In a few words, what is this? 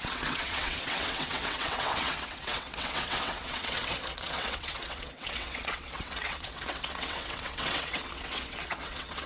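plastic packet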